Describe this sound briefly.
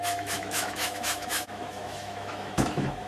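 A sponge scrubbing a speckled kitchen worktop by hand with cleaning paste.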